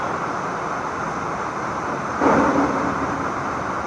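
Steady background room noise, an even hiss with no speech. A brief louder sound comes about two and a half seconds in.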